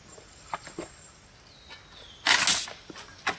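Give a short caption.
Footsteps crunching and rustling through dry leaf litter and twigs, scattered and irregular.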